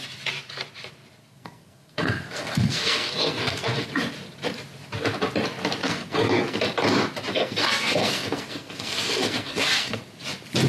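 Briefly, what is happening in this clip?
A wooden layout baseboard being lowered and shuffled into place on its framework.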